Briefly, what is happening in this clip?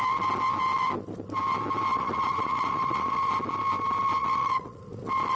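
A steady high-pitched squeal from a bicycle and pet trailer rolling along a paved road. The squeal cuts out and comes back several times over a constant rumble of wheels on the tarmac.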